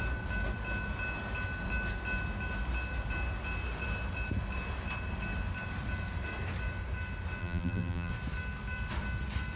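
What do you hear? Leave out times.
Freight train of open-top hopper cars rolling past.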